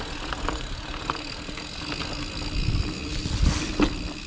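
Mountain bike rolling down a dirt trail: a steady rumble of tyres over the ground and wind on the microphone, with a few sharp knocks and rattles from the bike over bumps.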